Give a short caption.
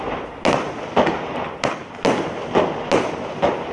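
Evolution Fireworks 'Detonation' 12-shot barrage cake firing: a rapid series of sharp bangs, each trailed by crackling hiss.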